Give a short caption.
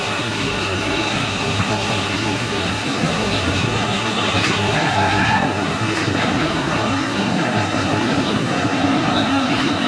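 Electric multiple-unit train.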